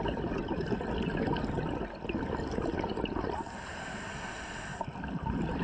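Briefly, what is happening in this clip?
Scuba diver's regulator breathing underwater.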